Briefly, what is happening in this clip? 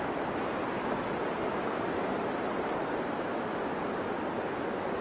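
Steady rushing noise of ocean surf breaking on a nearby beach, continuous and even with no distinct waves standing out.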